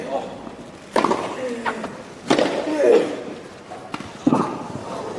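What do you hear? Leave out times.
Tennis rally on a grass court.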